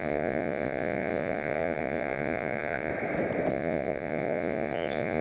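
Wind rushing over a helmet-mounted camera's microphone as a road cyclist rides at race speed: a loud, steady rush.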